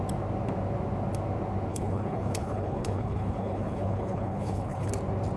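Light, sharp ticks of metal tweezer tips touching double-sided tape and the iPod battery as the tape is positioned, about ten at uneven intervals over a steady low hum.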